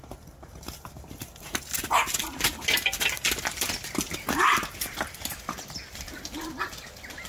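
Hoofbeats of horses walking and trotting in over muddy ground, an irregular run of knocks, with a short, loud animal call about halfway through.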